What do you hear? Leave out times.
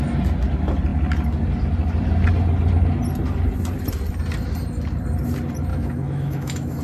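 Pickup truck engine running at low speed, a steady low rumble with scattered light rattles as the truck crawls along a rocky dirt road.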